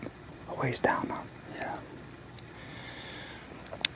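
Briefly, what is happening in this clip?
A man whispering in short runs of words, with pauses between them.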